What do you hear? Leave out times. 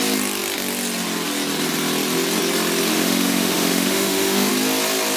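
O.S. four-stroke model engine with overhead valves and pushrods, running on methanol–castor oil glow fuel.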